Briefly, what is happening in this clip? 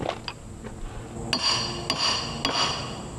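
Hand tools working bark off a log: a string of sharp wooden knocks and whacks, with stretches of scraping.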